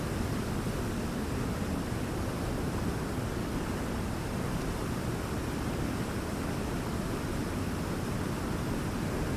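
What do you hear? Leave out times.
Waterfall and river water rushing in a steady, unbroken deep wash of noise, with no single splashes or other sounds standing out.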